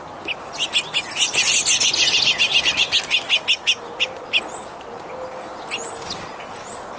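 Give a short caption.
Songbirds singing.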